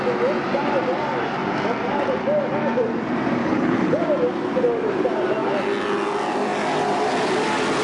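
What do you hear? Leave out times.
A pack of race trucks running laps on a short oval, many engines overlapping at once. Their pitch rises and falls as the trucks sweep through the turns and down the straights, in two fuller swells as the pack goes by.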